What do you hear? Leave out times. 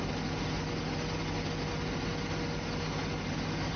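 Engine-room machinery running: a loud, steady drone of diesel engines and generators.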